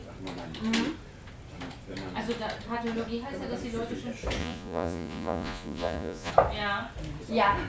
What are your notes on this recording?
The sound captures the lively atmosphere at the WDR 5 hotline just next to the broadcasting studio (on air with WDR 5 Tagesgespräch) at the Funkhaus Cologne